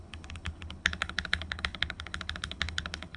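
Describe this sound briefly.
Steady typing on a plateless BM60 60% mechanical keyboard fitted with JWK Lavender linear switches (full nylon housing, POM stem, 65 g springs) and clear keycaps.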